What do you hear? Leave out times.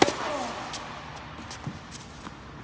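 Tennis ball being hit back and forth with rackets.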